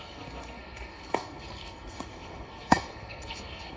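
Tennis rally with rackets hitting the ball: a fainter, distant racket hit about a third of the way in, a soft ball bounce a little after halfway, then a sharp, loud close racket hit about three seconds in.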